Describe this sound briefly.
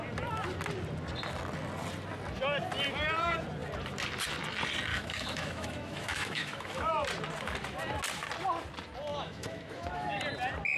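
Voices of street hockey players and onlookers talking and calling out, with a few sharp clacks.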